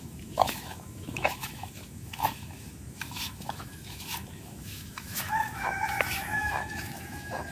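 Cow biting and chewing food held to its mouth: faint, scattered crunching clicks. About five seconds in, a drawn-out high call rises briefly in the background.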